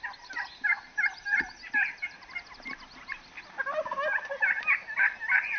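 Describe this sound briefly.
Gould's wild turkey gobblers gobbling over and over, one gobble after another with several overlapping.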